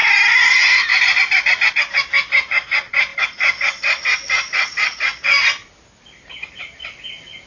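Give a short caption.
Chicken calling.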